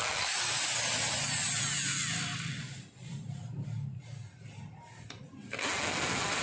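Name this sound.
electric drill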